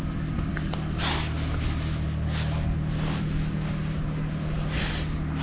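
An engine running steadily at a constant speed, with a few brief swishes of noise over it.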